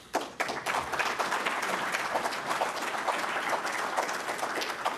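Conference audience applauding, many hands clapping at once; the clapping starts right away and begins to thin out near the end.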